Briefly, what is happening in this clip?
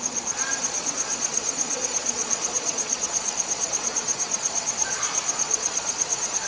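A cricket trilling steadily, one high, fast-pulsing trill that does not break, with faint small rustles and clicks of wire being handled.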